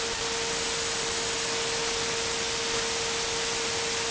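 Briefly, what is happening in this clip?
Static hiss from an HDSDR software-defined radio set to wideband FM, where no station's audio comes through: the receiver is failing to demodulate local FM broadcasts.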